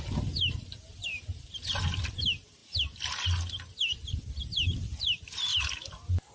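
Grated coconut being wrung by hand inside a woven palm-fibre kifumbu strainer over a metal basin: irregular wet rustling squeezes. Over it a bird peeps repeatedly in short, high, falling notes, about ten times.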